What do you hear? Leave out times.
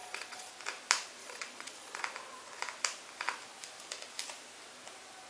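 Scattered sharp clicks and taps of spinning-reel parts being handled during repair, irregularly spaced.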